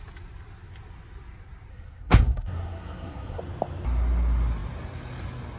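A vehicle door slams shut with one loud thud a little over two seconds in, against a steady low hum of road traffic. A brief low rumble follows about four seconds in.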